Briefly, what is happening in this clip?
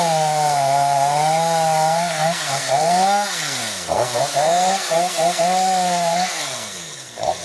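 Stihl MS 250 two-stroke chainsaw cutting through low brush and saplings. It revs up to full throttle again and again and drops back toward idle between cuts.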